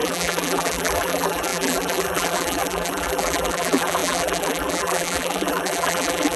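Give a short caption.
Small brook babbling steadily, with a few brief louder splashes.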